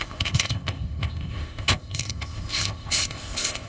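Hand ratchet with a swivel tightening wheel-bearing hub bolts, clicking in short bursts of strokes that come about every half second in the second half, over a steady low hum.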